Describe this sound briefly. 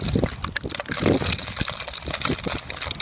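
Metal tire chains clinking and rattling as they are fitted around a pickup truck's tire, in irregular clicks and knocks.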